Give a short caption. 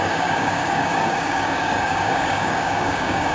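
A few faint handling clicks.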